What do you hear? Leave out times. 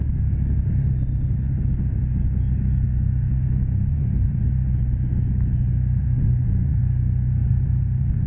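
Side-by-side UTV's engine running steadily at trail cruising speed, heard from the driver's seat, its pitch dipping and rising slightly a few times as the speed changes.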